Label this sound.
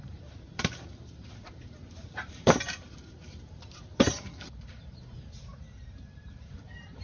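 knocks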